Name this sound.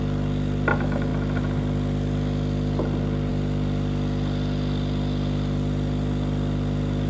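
mains hum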